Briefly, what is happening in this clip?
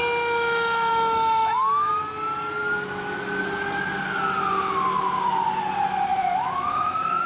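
Fire ladder truck's siren.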